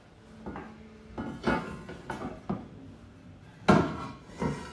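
Die-cast aluminium light housings clanking as they are handled and knocked against one another and the wooden floor: a run of separate metallic knocks, the loudest about four seconds in.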